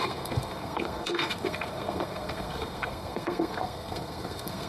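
A fork and knife clicking and scraping against melamine camping plates while eating, with a few sharp clinks, the clearest about a second in and again about three and a half seconds in.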